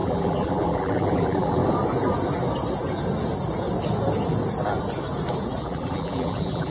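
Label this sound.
insects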